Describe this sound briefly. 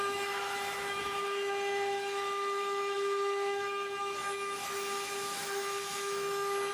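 A wood CNC router's 3.0 kW spindle running at about 24,000 rpm, a steady high whine with a long row of overtones, as the bit cuts into a wooden board.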